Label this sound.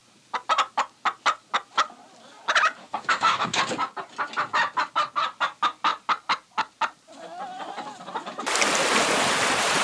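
chicken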